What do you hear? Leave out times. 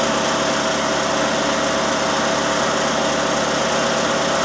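Small single-cylinder petrol engine of a homemade belt-driven branch chipper running steadily.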